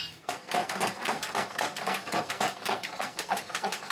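Blacksmith's hand hammer striking red-hot iron on an anvil: a fast, even run of ringing metallic strikes, several a second, starting about half a second in.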